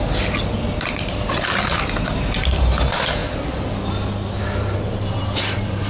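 Handling clatter from hands working on a generator's broken radiator cooling fan and pulley: a scatter of clicks and knocks, bunched between about a half and three seconds in with the sharpest knock near the middle, and one more near the end, over a low steady hum.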